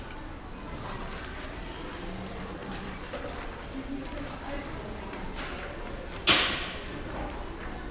cologne, butzweilerhof, inside a swedish furniture market hall
not visible on the map yet - new branch house of a swedish furniiture company - here atmo in the market hall plus speaker advertisment and muzak ambience
soundmap nrw: social ambiences/ listen to the people in & outdoor topographic field recordings
5 July